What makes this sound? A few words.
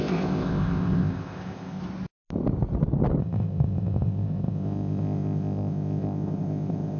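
motorcycle engine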